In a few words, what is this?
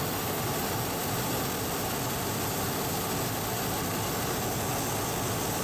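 balloon burner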